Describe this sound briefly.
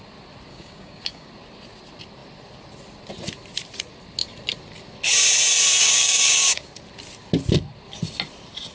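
A 12 V cordless drill-driver whirring in two short bursts while driving screws into plywood.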